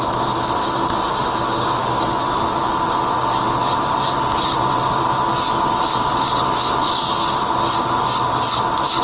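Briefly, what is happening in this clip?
Pencil drawing on paper.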